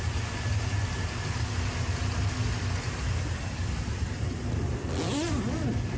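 Twin 4.3-litre carbureted MerCruiser V6 inboard engines running steadily at idle, a low rumble. A brief noise bursts in about five seconds in.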